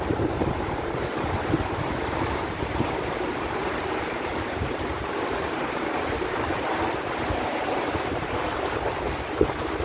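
Wind buffeting the microphone: a steady rushing noise with irregular low rumbles.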